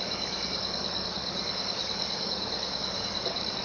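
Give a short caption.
Steady high-pitched insect chorus.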